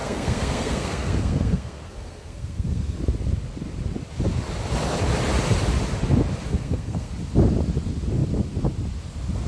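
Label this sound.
ocean waves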